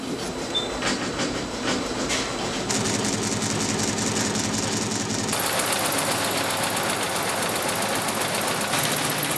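Multi-head industrial embroidery machines stitching, a fast, steady mechanical clatter of needles. It gets louder about two and a half seconds in and brighter about five and a half seconds in.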